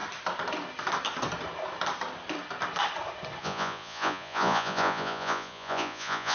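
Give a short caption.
Table tennis rally.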